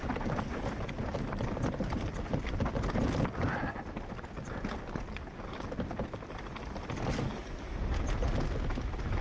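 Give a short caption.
Mountain bike riding fast down a dirt trail: a steady rush of tyre and wind noise broken by many rattles and knocks as the bike goes over rocks and roots.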